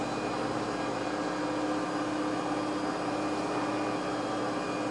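Motor-generator test rig running at a steady speed: a DC drive motor turning a hand-blender motor by belt as a generator, under load from lit bulbs. A steady tone with a hiss over it.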